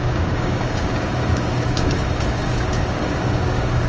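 Computer keyboard being typed on, with faint, irregular key clicks, over a steady low hum.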